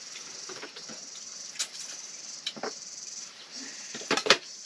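Spoons and hands working at steel plates during a meal of kheer, a few scattered sharp clinks, the loudest pair about four and a half seconds in, over a steady high hiss.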